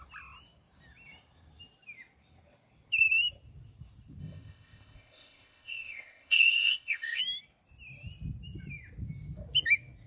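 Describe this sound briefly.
Black-breasted oriental magpie-robin (kacer dada hitam) singing: loud, sharp whistled notes and quick sweeping chirps in short bursts, separated by brief pauses.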